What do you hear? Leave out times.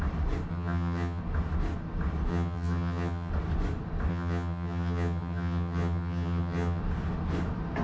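A keyway broach on a CNC lathe cutting a keyway in a part's bore, stroking back and forth in a fast, even rhythm of short clacks over the machine's steady hum.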